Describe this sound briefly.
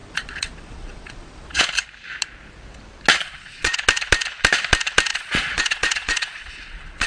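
Rifle fire at close range.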